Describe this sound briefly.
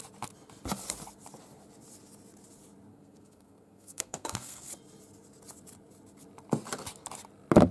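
Cardboard model-train box being opened and unpacked by hand: scraping and rustling of card and paper instruction leaflets, with scattered sharp clicks and knocks.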